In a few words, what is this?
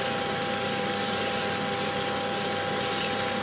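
hum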